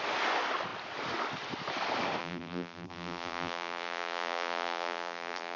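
Small waves of a calm sea lapping and washing onto a sandy shore, swelling twice in the first few seconds, with wind rumbling on the microphone. The low wind rumble drops away about two-thirds of the way through, leaving the hiss of the surf.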